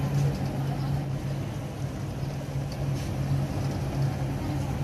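Steady low mechanical hum, like a running engine, with a few faint light clicks.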